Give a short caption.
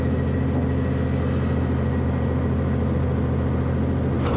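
Excavator diesel engine running steadily under hydraulic work as the bucket dumps dirt and rocks into a steel dump trailer.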